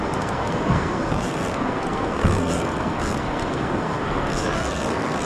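Steady rushing noise of flowing water and light rain, with two soft low thumps about one and nearly two and a half seconds in, and faint high chirping in short bursts.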